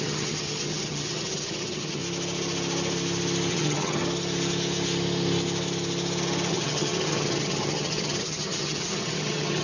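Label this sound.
sprayer pump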